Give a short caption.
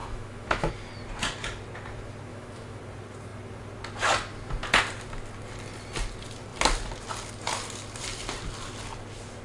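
Hands handling trading cards and their packaging on a table: scattered short clicks, taps and rustles as a card goes into a plastic stand and a card box is picked up, over a steady low hum.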